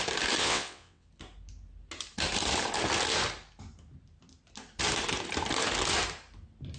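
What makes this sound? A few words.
plastic crinkling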